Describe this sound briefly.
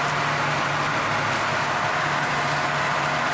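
Car driving through a road tunnel, heard from inside the cabin: steady road and engine noise with a low, even hum and a faint higher steady tone.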